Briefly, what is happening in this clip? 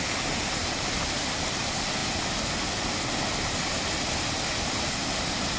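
The Keila waterfall: river water pouring over a wide rock ledge in a steady, unbroken rush that does not change.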